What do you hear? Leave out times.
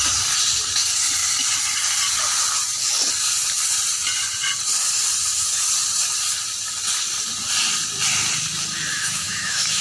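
Masala-coated whole fish sizzling on a hot flat griddle pan: a steady frying hiss with a few sharp pops scattered through it.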